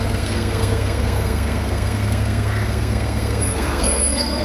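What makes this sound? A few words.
diesel engine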